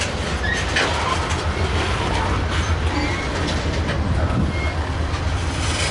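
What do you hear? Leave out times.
Coal train's gondola cars rolling past close by: a steady low rumble of steel wheels on rail.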